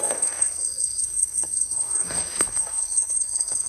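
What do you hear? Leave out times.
Insects trilling steadily in a high, rapidly pulsing note, with a few short noisy sounds over it.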